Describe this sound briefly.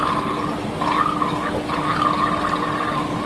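Water splashing and trickling as a hang-on breeder box of fry is tipped and emptied into a glass aquarium, with a steady hum underneath.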